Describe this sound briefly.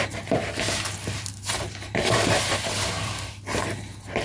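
A hand kneading crumbly maida-and-butter dough in a plastic bowl: irregular squishing, rustling and scraping of the dough against the bowl's sides.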